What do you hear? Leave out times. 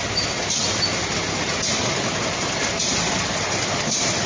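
Monobloc ketchup filling and capping machine running.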